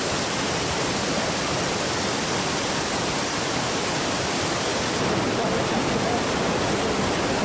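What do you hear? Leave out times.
Iguazu Falls: a steady, loud rush of water pouring over the falls, an even hiss with no breaks.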